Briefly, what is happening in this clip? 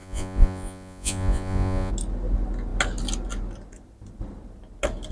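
Irregular small clicks and taps of tiny screws and metal brackets being handled and lifted out of an opened MacBook Pro, over a low rumble of hands moving.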